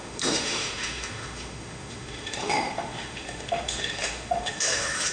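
A man drinking liquid from a glass jar: the liquid sloshes, and he takes several gulps in the second half.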